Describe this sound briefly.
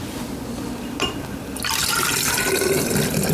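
Kombucha poured from a large glass jar through a funnel into a glass swing-top bottle, liquid trickling and splashing as the bottle fills.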